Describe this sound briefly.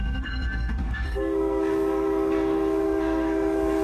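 Grade-crossing bell ringing with a steady low rumble as a Union Pacific diesel freight approaches.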